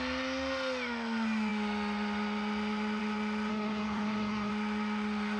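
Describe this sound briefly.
WLtoys Arrow RC speedboat's electric motor, on a 3S lipo, whining steadily at speed.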